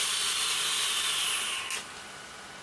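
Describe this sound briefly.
Sub-ohm vape drag at 0.25 ohms and 39 watts: the dripping atomizer's coil sizzles and air hisses through it in one long, steady draw.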